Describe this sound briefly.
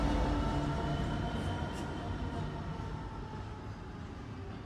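Class 66 diesel-electric locomotive of a railhead treatment train passing close and running away.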